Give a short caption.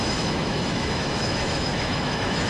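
Jet engines running on an aircraft carrier flight deck: a loud, steady roar with a high turbine whine over it.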